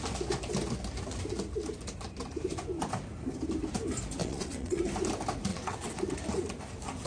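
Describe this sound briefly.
Domestic pigeons cooing in a loft, several birds overlapping in a near-continuous run of low, repeated coos.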